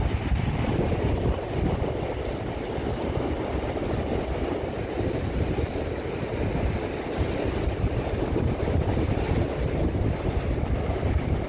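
Sea waves washing and breaking over rocks along the shore, a continuous rushing surf, with wind buffeting the microphone.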